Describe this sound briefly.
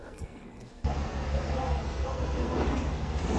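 Mountain bike tyres rolling over the dirt pump track with a steady outdoor rumble of wind.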